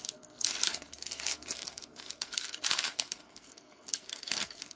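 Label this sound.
booster pack wrapper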